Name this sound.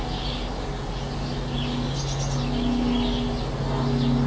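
chick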